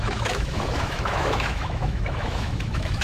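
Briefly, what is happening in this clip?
Wind rumbling on the microphone aboard a small fishing boat at sea, with irregular splashing and slapping of water against the hull.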